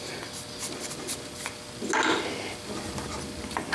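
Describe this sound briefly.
South Bend metal shaper running, its ram stroking back and forth as the tool takes a roughing cut on an aluminum casting, a steady machine clatter with a regular beat of strokes.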